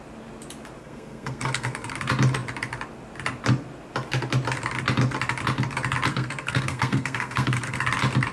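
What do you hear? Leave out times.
A stock, unmodded Akko 5075S mechanical keyboard typed on fast, with a dense, continuous run of key clacks.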